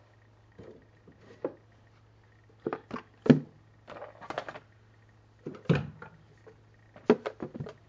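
Cardboard hockey trading card boxes being handled and set down on a desk: a series of knocks and taps, the loudest about three and five and a half seconds in, over a steady low hum.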